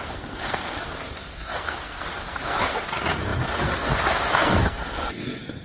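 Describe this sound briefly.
Loud rushing noise of wind on the microphone and skis sliding over snow, swelling and easing.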